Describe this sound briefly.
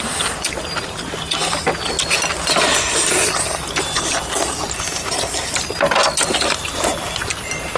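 People eating noodle soup: slurping noodles and broth, with scattered clicks of chopsticks and a ladle against ceramic bowls and a steel wok.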